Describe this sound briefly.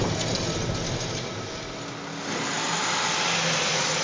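Street traffic noise with a vehicle passing.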